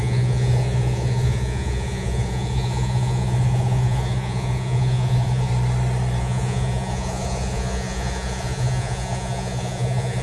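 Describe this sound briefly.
Tractor's diesel engine running steadily, a low even drone.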